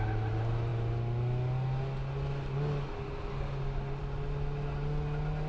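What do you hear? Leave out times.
2004 Mazda Miata's four-cylinder engine under hard driving on an autocross course.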